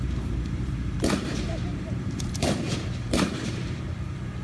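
Gunfire from blank-firing weapons in a mock battle: one sharp shot about a second in, then two more in quick succession a little past the middle.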